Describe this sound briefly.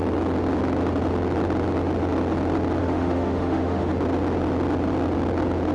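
Light single-engine airplane's piston engine and propeller heard from inside the cabin.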